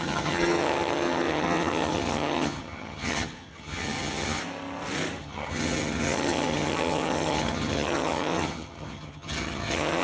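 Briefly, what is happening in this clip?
Monster truck engine running with a low steady rumble.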